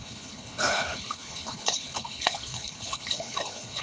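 Floodwater gurgling down a storm drain that has just been cleared of a partial clog, with a brief louder rush about a second in and then scattered short bubbling pops.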